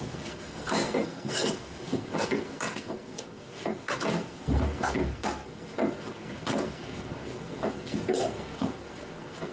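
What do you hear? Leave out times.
Long steel spoon stirring grated carrot and coconut in a metal kadai, scraping the pan and clinking against its rim at an irregular pace.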